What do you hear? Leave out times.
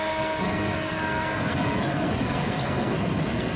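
Electric train running nearby.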